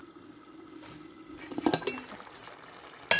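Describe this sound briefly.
Aluminium pot lid knocking and clinking against the rim as it is handled and lifted off a simmering pot of kabsa.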